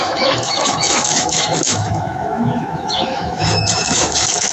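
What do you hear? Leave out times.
A dog sniffing close up in clusters of short, quick puffs, with faint bird chirps in the background.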